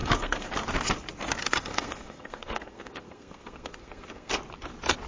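Paper map being unfolded and handled, crinkling and rustling in irregular bursts, busiest in the first couple of seconds and again near the end.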